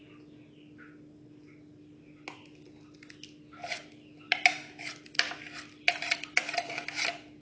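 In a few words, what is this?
utensil scraping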